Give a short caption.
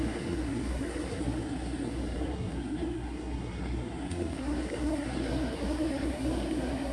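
Heavy diesel engines of an asphalt paver and a dump truck running steadily.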